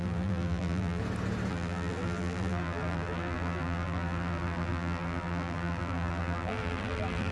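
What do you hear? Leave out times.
Diesel engine of a MAN fire engine running steadily at idle, a low even hum.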